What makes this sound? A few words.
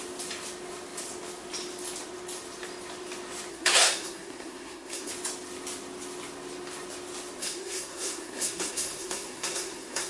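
room tone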